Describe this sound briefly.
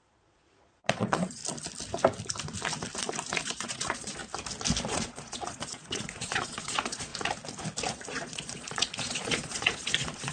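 Liquid poured from a jug splashing onto grout sponges in a plastic tub, the suds fizzing and crackling as they build.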